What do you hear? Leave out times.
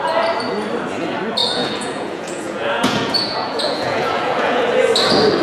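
Volleyball rally in a large gym.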